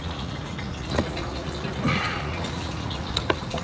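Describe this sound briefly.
Fluid draining in a steady stream from the underside of a 1994 Harley-Davidson Sportster 1200 into a drain pan, with a few sharp clicks.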